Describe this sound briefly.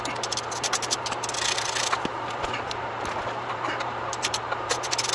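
Hand ratchet clicking in quick runs as the oil pan fasteners are run down by hand, with short pauses between runs.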